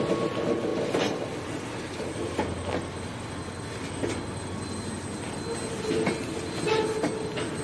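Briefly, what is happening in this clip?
A freight train's boxcars and lumber-loaded flatcars rolling past, steel wheels on the rails making a steady rumble with scattered clicks and knocks and short wheel squeals now and then.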